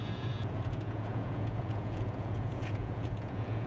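Steady road noise inside a moving car: a low tyre and engine rumble with a hiss of wind over it.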